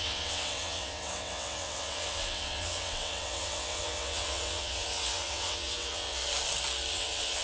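Electric hair clippers buzzing steadily, with a low hum and a hiss on top.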